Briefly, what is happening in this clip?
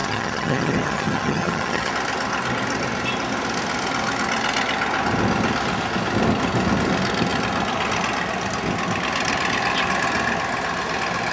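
Steady engine hum of road traffic under a continuous hiss.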